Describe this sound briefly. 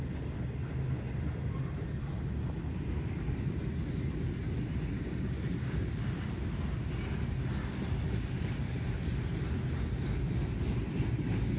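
Freight train cars rolling past at steady speed: a continuous low rumble of steel wheels on the rails.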